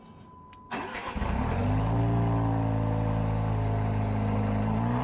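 Jaguar F-Type V6 S's supercharged 3.0-litre V6 starting about a second in with a loud flare of revs, then settling to a steady idle, with the revs rising again near the end.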